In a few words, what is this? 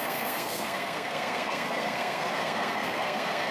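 freight train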